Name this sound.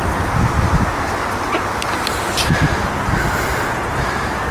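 ambient noise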